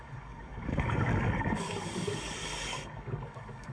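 A scuba diver's breath through the regulator, heard underwater: a burst of exhaled bubbles rumbling up about a second in, then a hiss of about a second as the next breath is drawn through the demand valve.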